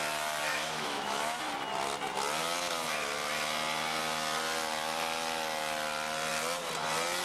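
Motorcycle engine revved hard and held at high revs while the rear tyre spins against the pavement in a smoking burnout. The revs climb, waver, then hold steady for several seconds before dropping briefly near the end and climbing again.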